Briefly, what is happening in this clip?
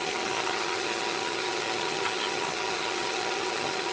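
Steady faint hiss with a constant hum of several steady tones and a couple of tiny ticks: room tone.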